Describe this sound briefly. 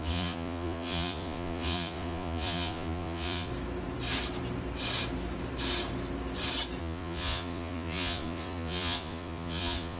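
Hand-operated chain blocks being hauled to lift a marine diesel's crosshead pin.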